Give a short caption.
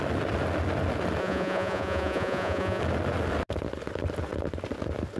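Steady rain hiss.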